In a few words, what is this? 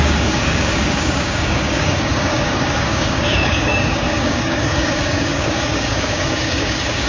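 frying oil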